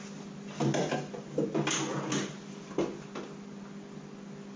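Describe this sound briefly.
Kitchen clatter: dishes, utensils and cupboard doors knocking and clinking in a few short clusters.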